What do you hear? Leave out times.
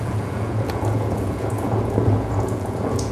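Red-hot metal ball sizzling and crackling against the material it has been set on, with scattered sharp pops over a steady low hum; the sizzle slowly dies down.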